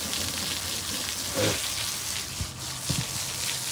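Garden hose spraying a strong jet of water onto a foal's wet coat and the concrete floor: a steady hiss that briefly drops about two and a half seconds in.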